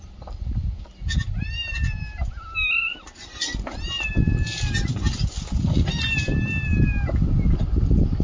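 Young kittens meowing: about four high-pitched calls, some rising and then held, over a low rumbling noise.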